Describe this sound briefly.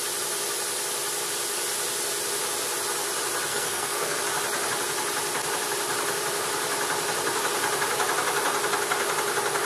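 Bridgeport vertical milling machine running and cutting the base of a feed nut.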